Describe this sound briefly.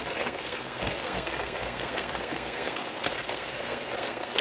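Diced chicken, onion and bell pepper sizzling steadily in a frying pan, with a spatula stirring and scraping through it now and then in faint clicks.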